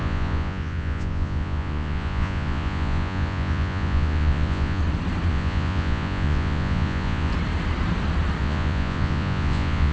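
Steady city street traffic noise with a low rumble.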